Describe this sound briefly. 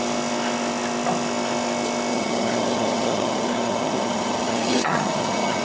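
Wood lathe running with no tool cutting: a steady electrical hum.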